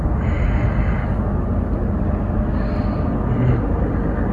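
Low, steady rumble of a CSX freight train's diesel locomotives approaching from a distance.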